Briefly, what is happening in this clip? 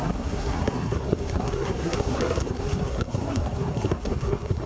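Wind buffeting the microphone of a handlebar-mounted camera on a moving bicycle: a steady low rumble.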